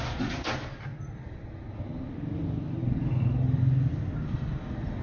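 A motor vehicle's engine running close by, a low steady hum that swells to its loudest about three to four seconds in. A few brief scuffs near the start.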